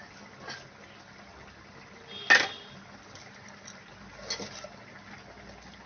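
Several metal clinks and taps of a utensil against an iron kadai as dried red chillies are dropped into hot oil, the loudest clink a little over two seconds in, over a low steady background hiss.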